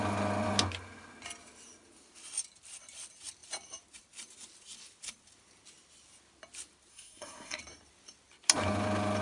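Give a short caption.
Drill press running with a countersink cutting a chamfer into a metal plate: a steady motor hum with a scraping cutting noise on top, in three spells with short breaks between them.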